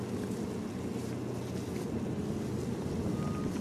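Wind buffeting an outdoor microphone, a steady low rumble.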